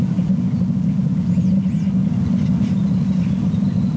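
Steady low rumble, with a few faint high bird chirps over it.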